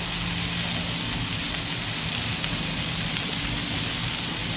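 Beef smash burger patties sizzling steadily on a hot Blackstone flat-top griddle, with a low steady hum underneath.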